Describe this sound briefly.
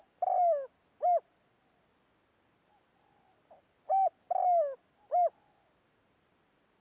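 Spotted dove cooing.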